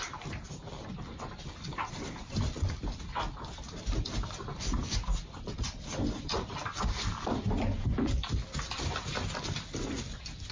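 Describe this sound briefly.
Animals making short, irregular low-pitched sounds, with a few faint brief higher calls.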